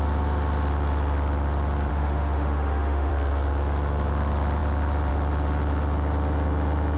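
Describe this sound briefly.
Engine of a small powered aircraft running steadily in flight.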